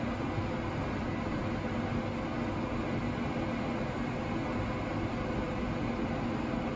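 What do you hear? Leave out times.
Cooling fans of several Apple Xserve cluster nodes running in a rack as another node boots.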